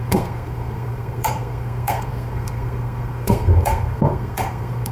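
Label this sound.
rifle safety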